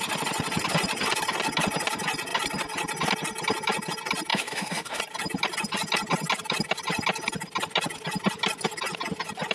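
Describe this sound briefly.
A CPM 15V knife blade on a weighted, hand-lever rope-cutting test rig, slicing through rope in fast, repeated strokes that give a dense, rhythmic rasping clatter.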